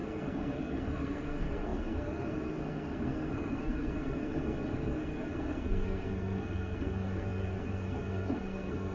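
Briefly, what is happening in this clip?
Geeetech Giantarm D200 3D printer printing.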